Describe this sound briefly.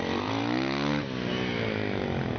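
Yamaha WR450F's 450 cc single-cylinder four-stroke engine revving up and down over and over as the motorcycle accelerates and brakes through tight turns.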